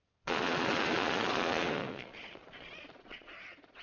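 A sudden loud blast of combat noise about half a second in, dense and unbroken for about a second and a half. It then breaks up into short, ragged bursts as it dies away.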